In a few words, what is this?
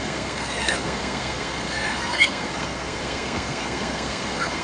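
monkey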